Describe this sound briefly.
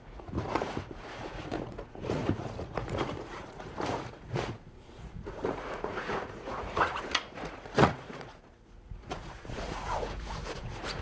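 Folding kayak skin, a stiff Hypalon rubber hull with its fabric deck, being folded and shifted on a carpeted floor: continual rustling and flapping of heavy coated fabric, with dull thumps.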